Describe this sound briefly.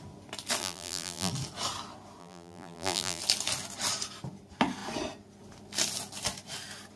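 A knife cutting through a crisp, flaky baked börek of rolled yufka pastry with leek filling: the layers crackle and crunch in irregular bursts.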